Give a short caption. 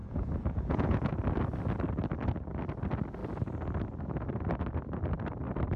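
Heavy wind buffeting the microphone of a camera moving along a road: a dense low rumble that gusts and surges.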